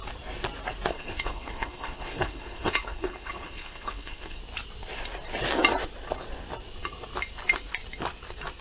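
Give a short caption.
Close-miked eating of noodles: wet chewing, lip smacks and mouth clicks.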